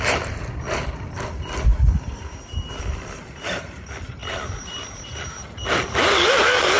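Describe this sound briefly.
Radio-controlled Arctic Cat model snowmobile running on a 3S LiPo battery, its electric motor and track whining up in three bursts of throttle over the snow, with quieter stretches between.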